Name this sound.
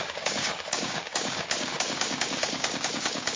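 rifle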